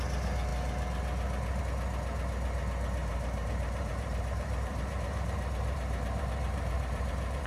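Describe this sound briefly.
1962 Oldsmobile Starfire's Rocket V8 idling steadily with a low, even rumble while the power convertible top mechanism runs and folds the top down.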